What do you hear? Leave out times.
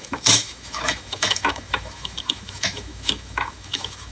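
Light, irregular clicks and taps of a hand needle and fingers working thick fabric layers at a sewing machine's presser foot.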